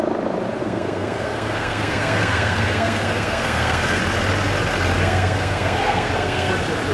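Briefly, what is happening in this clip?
Vehicle engine noise in city traffic.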